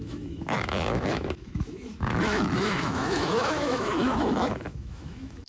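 A zip on a fabric campervan cover being pulled open by hand: a short pull about a second in, then a longer steady run from about two seconds to nearly five seconds in.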